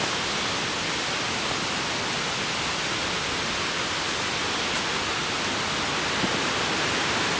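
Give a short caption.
Steady rushing water, an even hiss that holds unchanged throughout, with a few faint ticks here and there.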